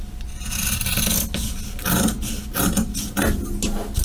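Scissors cutting through fabric: a run of blade snips and the rasp of the cloth being sheared, with one sharper snap about three and a half seconds in.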